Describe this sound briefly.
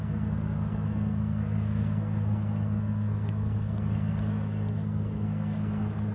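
Marine engines running in a steady low drone.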